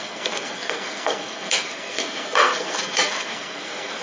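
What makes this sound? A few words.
spoon stirring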